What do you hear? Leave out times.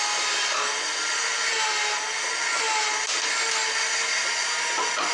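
Hand tools, pliers or wire strippers, clicking and snapping as electrical wire is cut and worked at a wall junction box.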